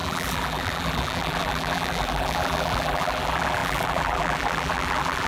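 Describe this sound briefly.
Street traffic noise: cars running along the road.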